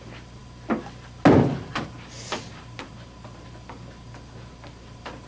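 A single heavy thump, the loudest sound, a little under one and a half seconds in, with a softer knock just before it and a few lighter knocks and taps after. A steady low hum runs underneath.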